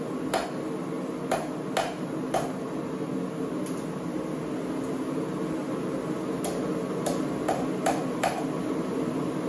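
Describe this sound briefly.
Blacksmith's hammer forging steel on an anvil.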